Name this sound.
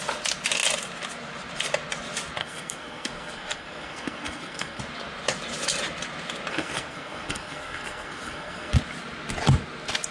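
card pack wrapper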